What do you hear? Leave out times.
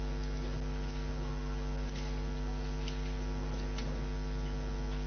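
Steady 50 Hz electrical mains hum with a stack of higher overtones and a faint hiss underneath.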